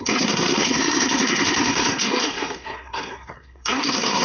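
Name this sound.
hydraulic breaker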